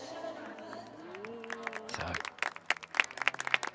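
Scattered hand clapping from a small crowd, starting about halfway through as a run of irregular sharp claps.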